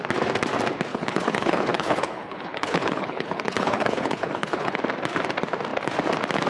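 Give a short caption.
Aerial fireworks going off in a dense, near-continuous barrage: many shells bursting at once with overlapping bangs and crackling.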